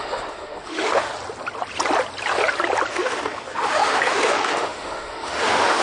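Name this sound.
water lapping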